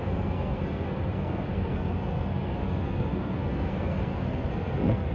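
Steady low mechanical hum with an even rumbling background noise and no distinct events.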